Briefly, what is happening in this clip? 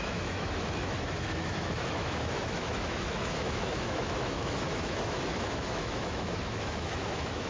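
Freight train of autorack cars rolling steadily past on the main line: continuous wheel-on-rail rumble and clatter, with faint high squealing tones over it.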